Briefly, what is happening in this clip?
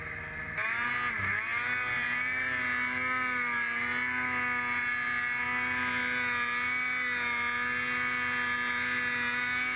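Snowmobile engine running at high throttle through deep powder, a steady high engine note.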